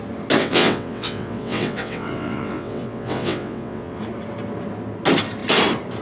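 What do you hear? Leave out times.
Irregular metal clanks, knocks and rattles from the sheet-metal cover and latches of an IBM P-series server as the case is opened and the cover is lifted off.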